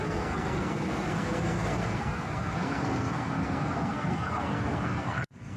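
Busy city street traffic noise with passing vehicles. The sound drops out abruptly about five and a half seconds in, then the traffic noise resumes.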